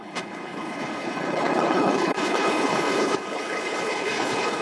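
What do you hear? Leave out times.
Road traffic passing.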